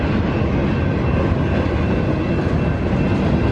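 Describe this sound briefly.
Freight train of flatcars and tank cars rolling steadily through a grade crossing, with the crossing bells ringing as it passes. The bells keep ringing during the train's passage because the crossing gate mechanism is not going all the way down.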